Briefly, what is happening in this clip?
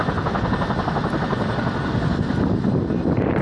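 Several UH-60 Black Hawk helicopters flying overhead in formation, their main rotors beating rapidly and steadily.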